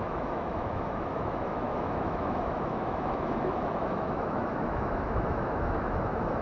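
Steady rushing of river water flowing past rocks, an even unbroken noise.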